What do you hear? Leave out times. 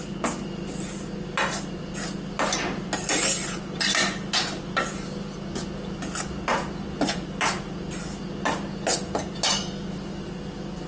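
Steel spoon clinking and scraping against a stainless steel kadai while stirring wheat flour.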